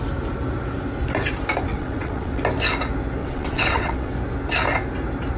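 A metal spoon clinking and scraping against a bowl of pancake batter: a few sharp clicks in the first half, then four short scrapes about a second apart.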